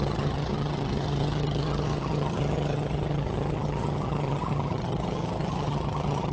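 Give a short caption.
Small go-kart engine running continuously.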